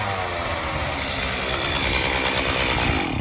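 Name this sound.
chainsaw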